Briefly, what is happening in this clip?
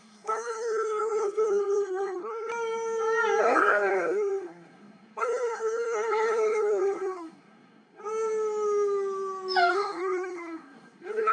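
A Weimaraner dog howling.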